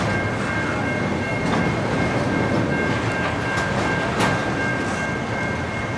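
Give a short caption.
Intermodal freight train's double-stack and trailer cars rolling past: a steady rumble of wheels on rail with scattered clicks as wheels cross rail joints, and a steady high-pitched whine running through.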